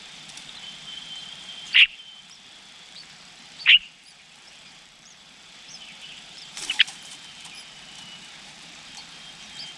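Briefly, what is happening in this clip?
Short, sharp bird chirps at a bulbul's nest of begging nestlings, one of them a cuckoo chick.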